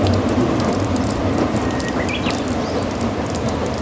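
Steady hiss and patter of rain, with the running noise of a narrow-gauge Kurobe Gorge Railway works train slowly fading as it pulls away into a tunnel. A short high rising chirp comes about halfway through.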